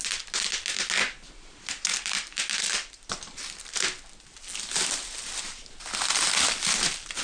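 Clear plastic wrap crinkling and tearing in repeated crackly bursts as it is cut open and pulled off a stack of new knobby motorcycle tires, dying down near the end.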